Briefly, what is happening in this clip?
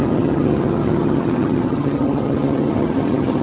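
1967 Pontiac GTO's new Pontiac 400 V8, bored and stroked to 475 cubic inches, running steadily.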